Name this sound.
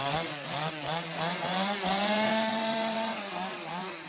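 chainsaw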